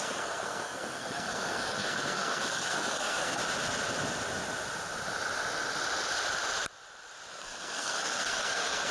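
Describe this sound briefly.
Surf washing on a beach.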